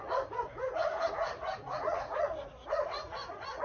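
Many dogs in shelter kennels barking and yipping at once, a continuous overlapping din of short barks.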